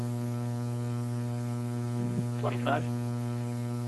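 Steady electrical mains hum, with a brief faint voice about two seconds in.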